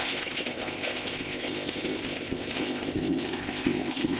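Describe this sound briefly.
Coffee, cocoa and whey liquid pouring in a continuous stream from a pot into a glass demijohn, splashing as the jar fills.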